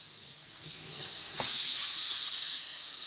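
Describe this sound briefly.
Vacuum cleaner running, its bare metal wand sucking pine needles off a wooden floor: a steady, high rushing noise.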